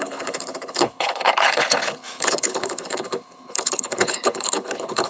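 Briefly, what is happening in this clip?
Irregular metallic clicks, clinks and knocks from a wrench and a skid steer door's handle-and-latch assembly as the handle is bolted onto the glass door panel.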